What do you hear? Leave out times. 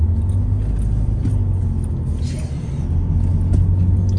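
A car driving, heard from inside the cabin.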